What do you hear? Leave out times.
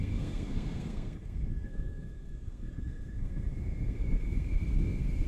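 Wind rushing over an action camera's microphone in flight under a tandem paraglider, a loud steady low rumble.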